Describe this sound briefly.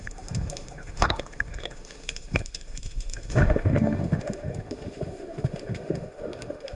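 Underwater sound picked up by a submerged camera.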